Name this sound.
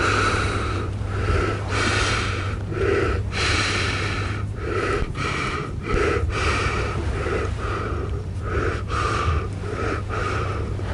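breathing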